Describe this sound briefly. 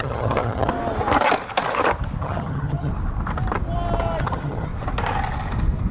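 Skateboard wheels rolling and carving across a concrete bowl, with a low rumble and several sharp clacks of the board and trucks hitting the concrete.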